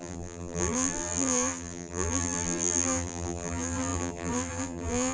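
Race snowmobile's two-stroke engine revving hard, its pitch climbing and dropping about five or six times as the throttle is worked over the course, heard up close from the rider's seat. A steady high hiss runs under it.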